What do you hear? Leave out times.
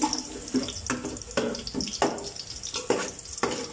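Water running from a kitchen tap into a sink.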